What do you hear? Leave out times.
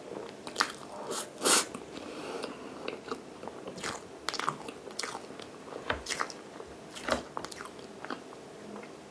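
Close-miked mouth sounds of eating chocolate cream cake: soft chewing with many sharp, wet lip and tongue clicks.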